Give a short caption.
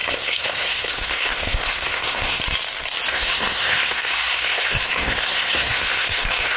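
Veal chops frying in hot oil in a stainless steel pot.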